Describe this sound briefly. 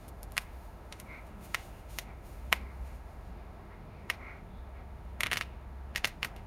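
Two borzois tugging at and tearing apart a stuffed toy monkey: irregular sharp snaps.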